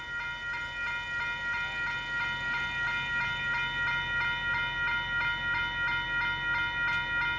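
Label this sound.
crossing bell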